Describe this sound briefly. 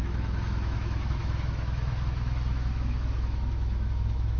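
The Suzuki Samurai's swapped-in Sidekick 1.6-litre 16-valve four-cylinder engine idling steadily.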